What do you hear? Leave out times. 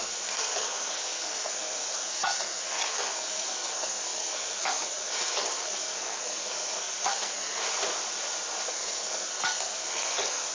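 Full-pneumatic pouch packing machine running through its cycle.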